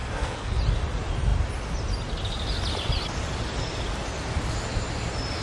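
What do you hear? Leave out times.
Songbirds singing in short repeated phrases, some falling in pitch, over a low steady rumble, with a few faint clicks.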